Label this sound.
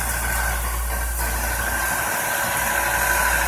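dump truck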